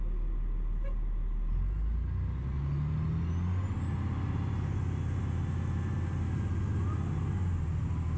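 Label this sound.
fire truck engine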